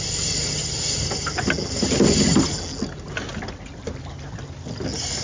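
Knocks and clunks on a small boat's hull as fishing rods and gear are handled, the loudest two about two to two and a half seconds in and another just before the end, over a steady high hiss in the first half.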